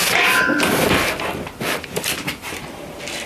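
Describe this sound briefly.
Large cardboard box being pushed and slid about on a countertop: scraping and rustling of the cardboard with a brief squeak.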